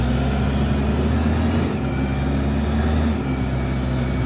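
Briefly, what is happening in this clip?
Case backhoe loader's diesel engine running.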